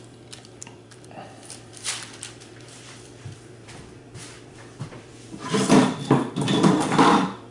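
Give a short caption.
Rustling of parchment paper with light knocks of a metal sheet pan and rolling pin as a sheet of puff pastry is handled and rolled up on the pin.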